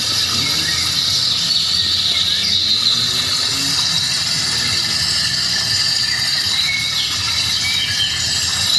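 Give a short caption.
Steady outdoor waterfall ambience: a constant rush of falling water with a shrill, unbroken insect drone over it.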